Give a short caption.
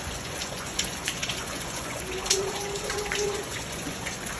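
Steady rain pattering on a garden fish pond and on the plants around it, with scattered drip ticks.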